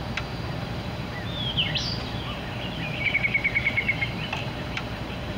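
Birds calling faintly: a few short chirps about one and a half seconds in, then a rapid, even trill of about a dozen notes on one pitch near the middle. Two faint clicks, one near the start and one near the end.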